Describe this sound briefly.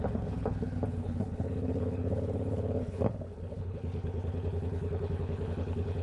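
Yamaha R7's 689 cc parallel-twin engine through a TOCE full-system exhaust, under way: the pitch climbs under acceleration and drops sharply at each upshift, several times, with stretches of steady cruising in between.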